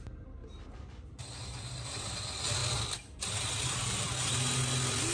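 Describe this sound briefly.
Electric drill boring a hole through the steel shell of a spark plug held in a bench vise.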